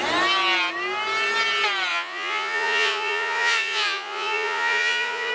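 Stanley STL630 electric hand planer running and shaving a plastic cutting board: a high motor whine that sags in pitch each time the blades bite under load and recovers between passes, about three times.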